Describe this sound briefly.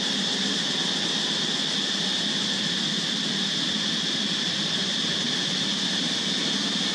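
Steady, high-pitched insect drone.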